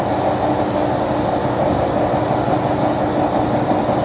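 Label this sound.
washing machine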